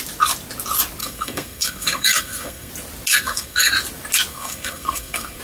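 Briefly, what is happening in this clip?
Chewing cut persimmon chunks, with irregular short crunches and mouth clicks scattered through.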